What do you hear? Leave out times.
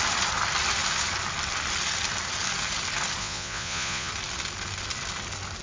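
Fresh dosa batter sizzling on a hot dosa pan as it is spread thin with a ladle, the sizzle slowly fading as the batter sets.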